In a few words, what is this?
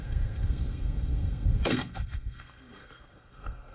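rifle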